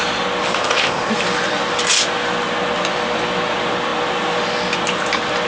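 Steady room hum with a faint constant tone, a few light clicks, and one sharper click about one and a half seconds in.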